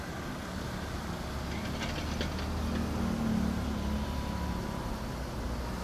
Cianjhen District, Kaohsiung - Construction Noise
Construction Noise, Sony PCM D50